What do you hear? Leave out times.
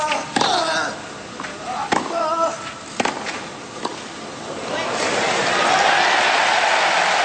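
Two tennis points on clay.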